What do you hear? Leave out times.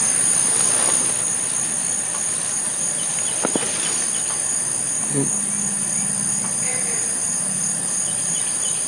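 Steady high-pitched insect chorus.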